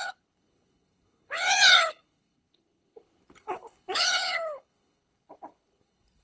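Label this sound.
kitten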